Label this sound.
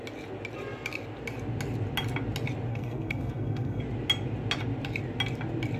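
spoon stirring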